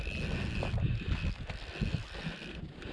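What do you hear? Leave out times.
Spinning reel on a short ice-fishing rod being cranked to reel in line, with wind rumbling on the microphone.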